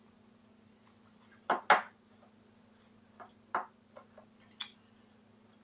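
Two people sipping neat high-proof whiskey: a few short mouth and breath sounds, the loudest pair about one and a half seconds in, then a small sharp click near the end, over a steady low hum.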